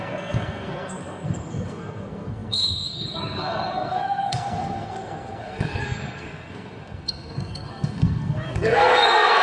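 Indoor volleyball match in a large echoing hall: ball thuds and voices, a short whistle blast about two and a half seconds in before the serve, then players and crowd shouting and cheering near the end as a point is won.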